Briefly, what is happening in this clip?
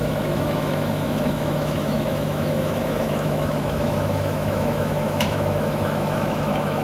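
Bezzera BZ10 espresso machine's vibratory pump humming steadily while a shot runs into a steel cup.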